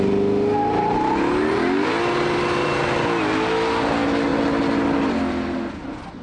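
Twin-turbo 5.3-litre LS V8 in a 1970 Chevelle SS held at high revs during a burnout, over a hiss of spinning, smoking rear tyres. The engine note steps up about two seconds in, dips back twice, and fades near the end.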